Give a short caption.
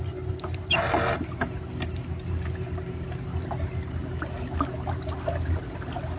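Haswing Cayman 12-volt, 55 lb-thrust bow-mount electric trolling motor pushing a kayak: a low hum that gets gradually louder as the speed is raised.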